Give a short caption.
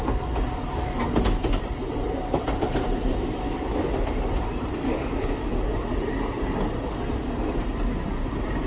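Alishan Forest Railway narrow-gauge train running along the track: a steady rumble with wheels clicking over rail joints.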